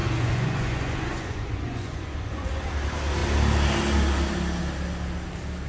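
An engine running with a low, steady hum that grows to its loudest about three and a half seconds in and then eases off.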